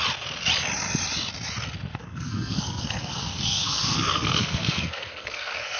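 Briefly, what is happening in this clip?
Gusty wind on the microphone, with the electric Tamiya TL-01 RC car running on loose sandy dirt.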